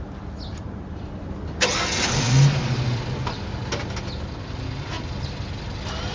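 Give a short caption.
A car door shuts with a single loud thud.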